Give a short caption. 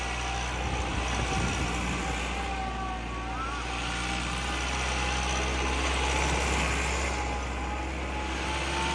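Massey Ferguson 385 tractor's diesel engine running under load as the tractor turns tight circles on loose dry soil, with a deep steady drone and a thin whine that wavers in pitch.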